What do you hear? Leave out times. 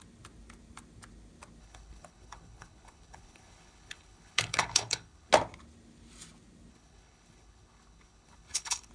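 Hands handling plastic toy containers and slime add-ins: scattered plastic clicks, taps and crinkles.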